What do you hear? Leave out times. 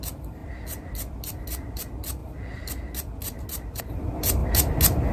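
A brush scrubbing carbon soot off a fouled spark plug tip.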